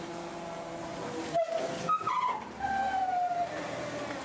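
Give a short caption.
MacDonald Johnston side-loader garbage truck's packer running with a steady mechanical hum.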